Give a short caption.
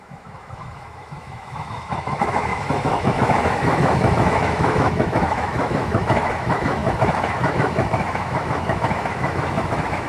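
PKP Intercity electric multiple unit passing at speed, its wheels clattering on the rails.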